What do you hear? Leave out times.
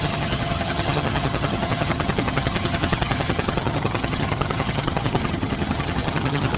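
Helicopter in flight: a fast, even rotor beat over a steady engine whine.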